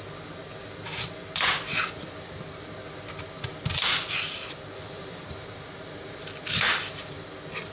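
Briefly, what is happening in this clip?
Knife cutting raw potatoes on a wooden chopping board.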